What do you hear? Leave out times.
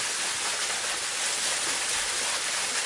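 Small waterfall pouring steadily into a rock pool: a constant rush of water whose tone shifts slightly a few times.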